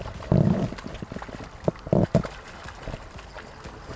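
A hooked rainbow trout splashing at the surface of the water as it fights the line, in two sudden bursts, about half a second in and again a little after two seconds, with light clicks between.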